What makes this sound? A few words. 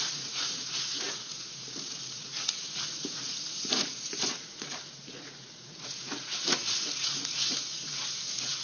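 frying food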